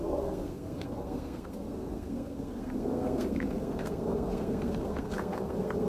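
Steady low outdoor rumble with a faint mid-range hum, and faint scattered ticks of footsteps on gravel.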